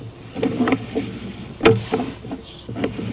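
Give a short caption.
Sewer inspection camera being pushed down a drain pipe: irregular clicks, knocks and scrapes as the push cable is fed and the camera head bumps along the pipe.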